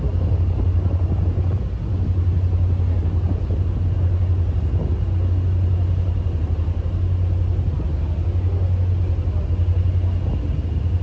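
A ferry's engine drones steadily with a deep, constant hum, over a hiss of churning wake water.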